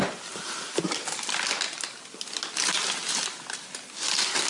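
Shoe packaging crinkling and rustling as shoes are handled and unpacked from their box. A single sharp tap comes just after the start, and the crinkling grows busier near the end.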